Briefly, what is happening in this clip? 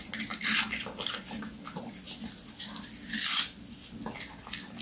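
A Maltese dog chewing crisp pieces of raw vegetable and fruit: faint, irregular crunches and bites, a few of them sharper, over a faint steady low hum.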